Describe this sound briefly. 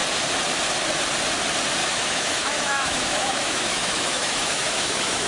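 Waterfall, falling water rushing steadily and evenly, with faint voices now and then.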